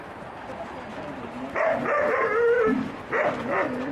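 A dog barking in a quick run of short yips about two seconds in, then two more yips near the end.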